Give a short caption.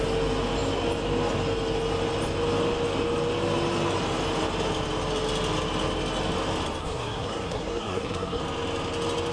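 JCB 3DX backhoe loader's diesel engine running while the machine drives, heard from inside the cab.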